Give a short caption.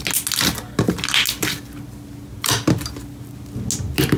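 Thick, glossy slime being poked, pressed and squeezed by hand, giving off irregular sharp clicks and pops in bunches as air pockets in it burst.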